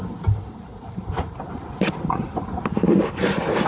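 A freshly landed isaki (chicken grunt) flapping on a boat's deck: a few sharp, irregular knocks and slaps, over wind and sea noise.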